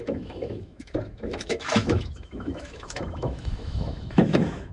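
Irregular knocks, bumps and clatter of fishing gear being handled in a small boat, with a louder thump about four and a half seconds in.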